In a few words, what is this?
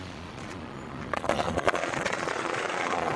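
skateboard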